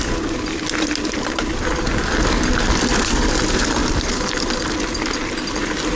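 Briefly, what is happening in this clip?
A 27.5-inch mountain bike rolling fast over a dirt and gravel trail.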